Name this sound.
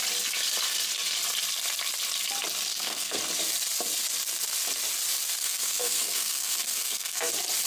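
frying onions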